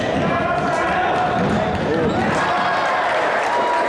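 Futsal match sound in a large sports hall: many voices shouting and calling, echoing, with the sharp knocks of the ball being kicked and bouncing on the hall floor.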